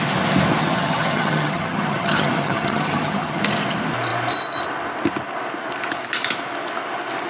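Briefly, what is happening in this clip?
Pot of noodles at a rolling boil.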